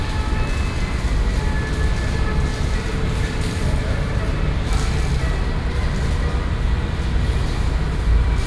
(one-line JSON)
{"title": "新竹市立圖書館, Hsinchu City - small square", "date": "2017-10-30 08:38:00", "description": "A small square outside the library, birds, dog, A group of old people practicing tai chi in the square, Binaural recordings, Sony PCM D100+ Soundman OKM II", "latitude": "24.81", "longitude": "120.97", "altitude": "23", "timezone": "Asia/Taipei"}